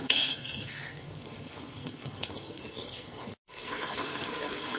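Curry masala of oil, onions, tomatoes and spices frying in a metal pot, bubbling and sizzling as its remaining water cooks off, with a couple of steel ladle clinks against the pot at the start. The audio cuts out for an instant about three and a half seconds in, then the sizzling goes on steadier and a little louder.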